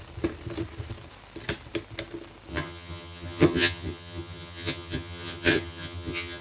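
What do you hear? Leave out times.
Small irregular clicks, taps and scrapes of a small screwdriver and wire ends being worked into the screw terminals of a plastic contactor.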